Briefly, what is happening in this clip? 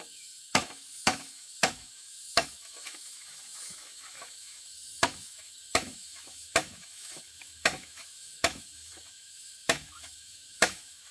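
Machete blade chopping at a green bamboo pole.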